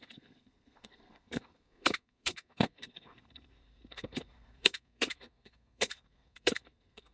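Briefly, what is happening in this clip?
Hand-held manual staple gun driving staples through vinyl upholstery into a wooden seat back.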